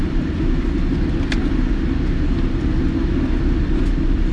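Steady low rumble of a Boeing 787-9 airliner heard inside the passenger cabin, with a faint short tick about one and a half seconds in.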